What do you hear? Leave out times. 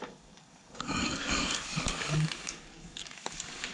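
Handling noises from the plastic dash cam and its windscreen mount.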